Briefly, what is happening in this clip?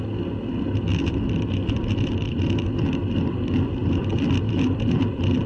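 Steady riding noise of a bicycle on tarmac, heard through a bike-mounted action camera: wind and tyre rumble.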